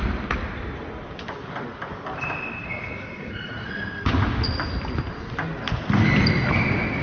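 Celluloid-type table tennis ball clicking off bats and table in a rally, echoing in a large sports hall, with two louder knocks about three and a half and five and a half seconds in and a few short high squeaks.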